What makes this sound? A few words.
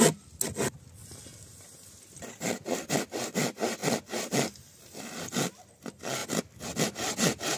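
hand tool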